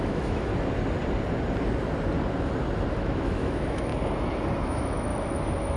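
Steady, low-heavy city street noise with a traffic rumble. A faint high whine comes in about halfway through.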